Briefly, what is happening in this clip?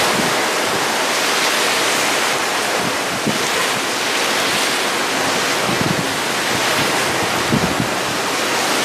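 Wind blowing across the microphone on a ship's open deck: a steady rush, with a few short low buffeting thumps from gusts, over the wash of the sea below.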